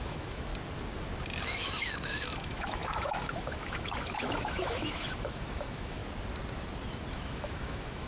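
A Penn spinning reel being worked while a hooked carp is played, with a cluster of short clicks and squeaks from reel and line between about one and five seconds in, the sharpest about three seconds in, over steady outdoor background noise.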